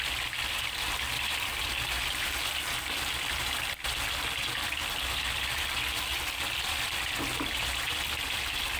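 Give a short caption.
Chicken pieces frying in hot oil in a wok, being par-fried until half cooked: a steady crackling sizzle with a few sharp pops.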